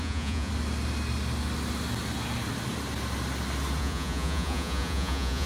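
Diesel passenger train standing at the platform, its EMD DM30AC locomotive idling: a steady low engine hum that grows slightly louder about three and a half seconds in.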